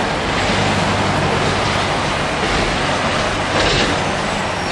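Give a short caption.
Road traffic running on the road beneath the viaduct: a steady rumble of engines and tyres.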